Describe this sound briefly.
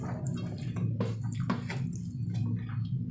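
Eating by hand: fingers scooping fried rice and noodles off a steel plate, with wet mouth sounds of chewing, as a string of irregular short clicks and squelches.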